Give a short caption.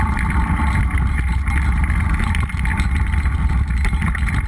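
Mountain bike riding over a dry dirt and gravel trail: tyres crunching on the ground and frequent small clicks and rattles from the bike. A steady rumble of wind buffets the bike-mounted camera's microphone.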